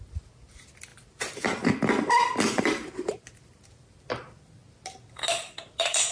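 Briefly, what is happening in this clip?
Hands twisting and pulling apart a foam squishy sleeved over a clear plastic jar, with crackly scraping and rubbing of plastic against foam.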